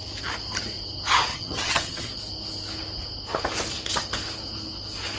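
Crickets trilling steadily, a continuous high-pitched drone, with a few soft rustles and taps as a hardcover picture book is handled and opened.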